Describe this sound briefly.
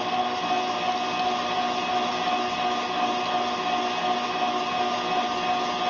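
Stand mixer running steadily at high speed, a constant whine of several tones, its wire whisk beating a thin egg-and-oil cake batter to blend in the milk and vanilla just added.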